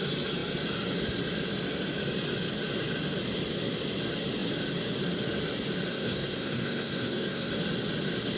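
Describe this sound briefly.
Garden hose spraying a steady stream of water over a vinegar-soaked Honda CB160 engine, rinsing residue out of the crankcase. The water runs off the case and splashes into a plastic tub below, a continuous even hiss.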